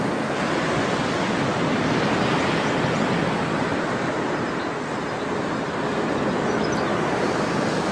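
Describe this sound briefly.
Outdoor ambience.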